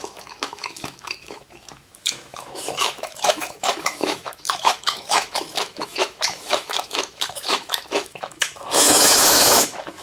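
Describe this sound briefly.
Close-miked chewing and crunching of food.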